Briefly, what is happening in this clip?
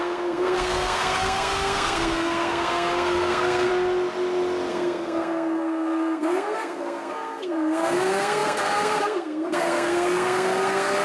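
Katech 700 hp 427 LT V8 in a Corvette Grand Sport, running loud at high rpm through mid-length headers. Its note climbs, holds high and drops back several times as it is revved or run through the gears.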